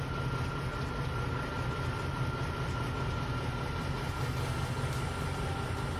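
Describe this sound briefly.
John Deere compact excavator's diesel engine running steadily while it digs, with a steady high whine over the low rumble.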